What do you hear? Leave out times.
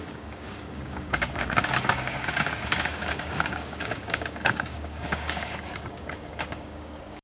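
Scattered clicks, taps and rustling of a hand and a handheld camera moving among the parts under a car.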